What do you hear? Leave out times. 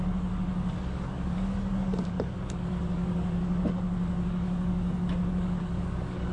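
Off-road 4x4's engine running at low revs while crawling over a rocky trail, its pitch rising and falling with the throttle, with a few sharp knocks along the way.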